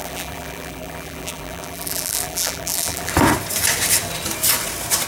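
Scissors cutting grosgrain ribbon: quiet at first, then a few short sharp snips from about two seconds in, the strongest about midway, followed by light handling of the ribbon.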